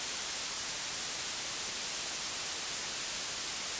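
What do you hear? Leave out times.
Loud, steady static hiss, brightest in the high frequencies, with nothing else heard through it.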